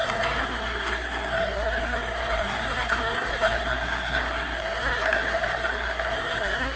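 Industrial stainless-steel drum mixer with inverter-controlled electric drives running, mixing shredded cabbage: a steady motor whine and hum that swell and fade in a slow repeating cycle, with a few faint ticks.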